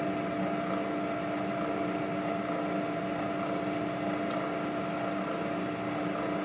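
Precision Matthews PM-935TV milling machine running with its spindle turning and the end mill clear of the steel work: a steady hum with a few constant tones. One small tick about four and a half seconds in.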